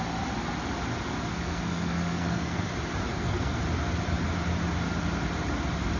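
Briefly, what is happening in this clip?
High-pressure spray jets of a Tammermatic T700 rollover car wash hissing onto a vehicle over the steady hum of the wash's pump.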